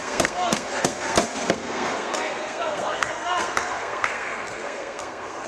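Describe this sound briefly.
Badminton rally in a large hall: a quick run of sharp racket-on-shuttlecock hits.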